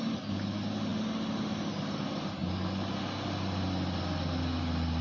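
Mitsubishi Fuso 220PS dump truck's diesel engine running hard under heavy load as the truck crawls through deep mud, its note dropping lower a couple of times as it labours.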